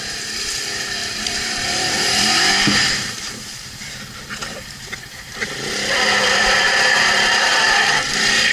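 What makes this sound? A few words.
ATV engine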